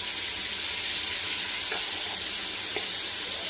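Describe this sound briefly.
Marinated chicken tikka pieces sizzling in hot vegetable oil on a flat tawa, a steady hiss.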